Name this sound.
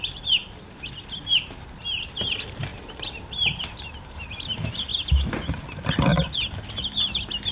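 chick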